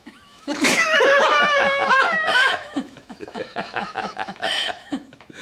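A man and a woman laughing together. The laughter starts about half a second in, is loudest for the next two seconds, then trails off into softer chuckles.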